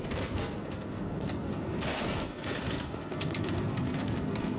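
A motorhome driving, heard from inside the cabin: a steady rumble of engine and tyres on a wet road, with scattered clicks and rattles. A louder rushing swell comes about two seconds in.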